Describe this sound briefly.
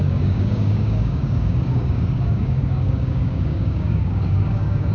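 Steady heavy road traffic: a continuous low rumble of engines and tyres, with passers-by talking at times.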